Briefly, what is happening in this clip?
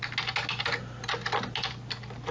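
Computer keyboard typing in uneven runs of keystrokes broken by short pauses, over a low steady hum.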